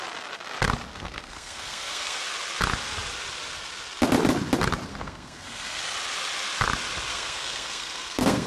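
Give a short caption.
Fireworks display of low-level fans of gold comets and fountains being fired.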